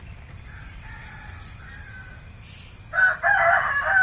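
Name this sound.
rooster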